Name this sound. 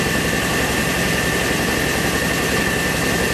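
rice mill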